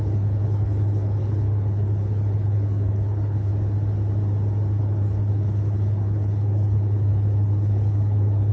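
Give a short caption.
Turboprop airliner's engines and propellers droning steadily, heard from inside the passenger cabin: a strong low hum of constant pitch over a rushing noise.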